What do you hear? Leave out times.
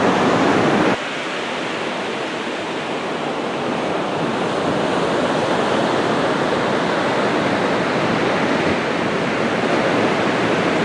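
Waves breaking and washing on a sandy beach, with wind.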